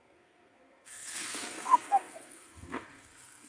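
A lit firework fuse catching about a second in and burning with a loud, sputtering hiss, with a single sharp crack near three seconds.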